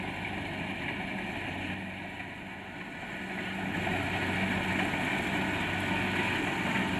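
Kubota DC-70 Plus rice combine harvester's diesel engine running steadily under load as it cuts through the crop, a continuous hum that grows louder about halfway through as the machine comes closer.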